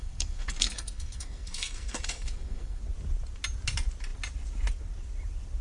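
Light, irregular metallic clicks and rattles of hand-held snake tongs being carried, over a low steady rumble.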